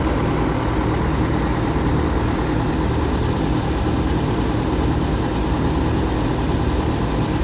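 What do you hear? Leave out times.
Truck-mounted water well drilling rig's diesel engine running steadily as it powers the raising of the mast.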